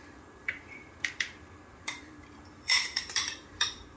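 Metal spoon clicking and tapping against a bowl as fried bacon bits are scooped and tipped out: a few single clicks, then a quick cluster about three seconds in.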